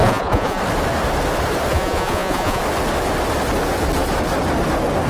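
RS-28 Sarmat liquid-propellant ICBM launching from its silo: a sharp blast right at the start, then the steady, loud rushing noise of the rocket's exhaust.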